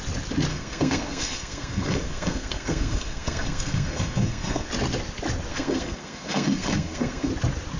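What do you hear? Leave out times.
Water lapping and slapping against the hull of a small boat, with wind buffeting the microphone and scattered small knocks and clicks.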